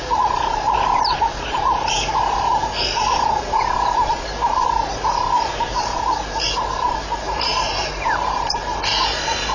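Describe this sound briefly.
A steady chorus of animal calls.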